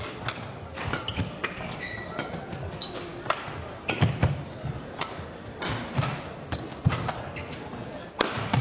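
Badminton rally: sharp racket strikes on the shuttlecock and thuds of footwork come at irregular intervals, about one a second, with short shoe squeaks on the court between them. The sound carries the echo of a large hall.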